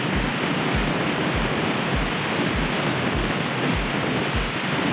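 Handheld angle grinder with a sanding disc running against a wooden strip, a dense steady grinding hiss. A deep thumping beat, about one and a half thumps a second, runs underneath.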